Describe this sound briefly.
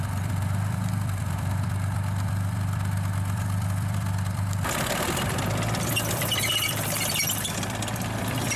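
BVP-1 (BMP-1) infantry fighting vehicle's diesel engine running with a steady low drone.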